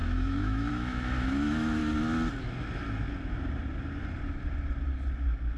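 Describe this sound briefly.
Dirt bike engine running as the bike picks its way along a rough, rocky trail.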